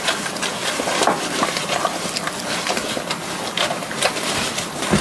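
Kishu puppies nursing and jostling at their mother: irregular small clicks and scuffles of suckling and paws shifting on the newspaper bedding, with a louder knock about a second in and another near the end.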